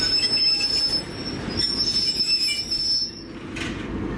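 Passenger train's wheels and brakes squealing as it slows along the platform: a high, steady screech in two stretches that stops about three and a half seconds in.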